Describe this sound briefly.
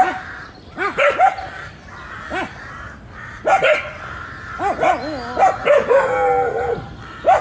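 A dog barking.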